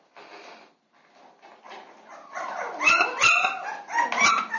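Newborn puppy whimpering, thin wavering whines that come mostly in the second half, with three sharp clicks among them.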